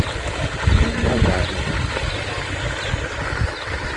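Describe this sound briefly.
Park water fountain spraying into a small pond: a steady wash of falling water splashing on the surface.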